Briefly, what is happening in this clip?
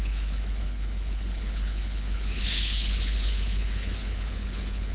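Freight train of tank cars rolling past with a steady low rumble of wheels on rail, a Union Pacific SD70ACE diesel locomotive among them.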